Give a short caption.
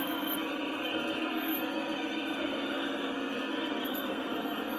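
O scale model freight train running past, its cars rolling on the track with a steady rumble and a fast, dense clatter of wheels.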